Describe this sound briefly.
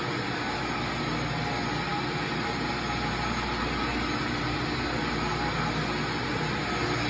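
AMFEC 510 paddle blender running, its paddles turning through a batch of ground meat.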